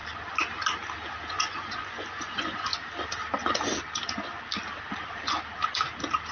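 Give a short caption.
Close-up eating sounds: scattered small clicks and smacks of mouths chewing, as people eat rice and fish with their fingers.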